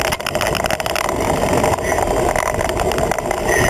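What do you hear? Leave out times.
Wind rushing over the microphone of a handlebar-mounted camera on a road bike moving at speed, mixed with tyre and road noise. The noise is steady and loud.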